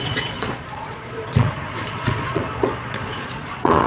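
Steel spoon mashing and mixing boiled potato in a steel bowl: soft squishing and scraping with a few light knocks, then one sharp knock of the spoon against the bowl near the end.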